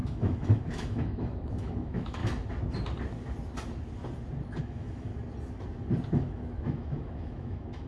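Siemens suburban electric train heard from inside the carriage, rolling over the station approach. A steady low rumble is broken by irregular clicks and clunks as the wheels cross rail joints and points.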